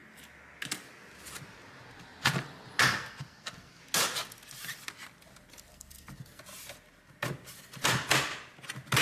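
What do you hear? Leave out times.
Plastic snap clips of an Asus VivoBook X507U laptop's case popping loose one after another as a plastic pry tool is worked along the seam between the keyboard deck and the bottom case. The sound is irregular sharp clicks and snaps, with scraping and handling of the plastic shell in between.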